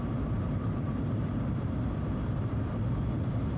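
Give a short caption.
Shanghai Transrapid maglev train heard from inside the passenger cabin at high speed. A loud, steady rumble of air and running noise is strongest in the low range, with a faint steady high tone above it.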